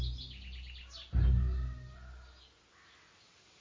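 Small birds chirping in quick high calls over two deep booming hits from the score, one at the start and one about one and a half seconds in. It all dies away near three seconds in, leaving near silence.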